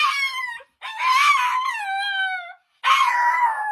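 Small dog howling: three long, high-pitched howls in a row, each sliding down in pitch as it ends.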